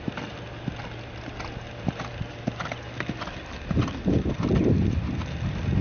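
Hoofbeats of a horse trotting on a sand arena: faint at first, then louder, dull thuds in an even two-beat rhythm from about three and a half seconds in.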